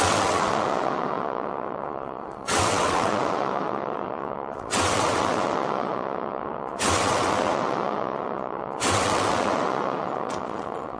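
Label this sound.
revolver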